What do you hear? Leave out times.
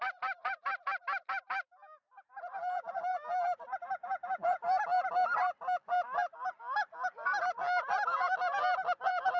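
A huge flock of snow geese calling overhead: a dense, continuous chorus of many overlapping high, short yelping calls.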